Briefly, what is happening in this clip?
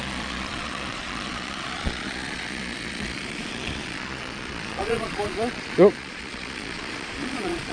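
A small camera drone in flight.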